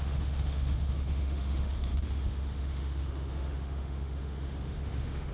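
North American Harvard's Pratt & Whitney R-1340 Wasp radial engine running at low power as the trainer taxis past, a deep, steady rumble that slowly fades as it moves away.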